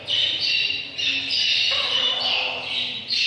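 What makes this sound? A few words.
bird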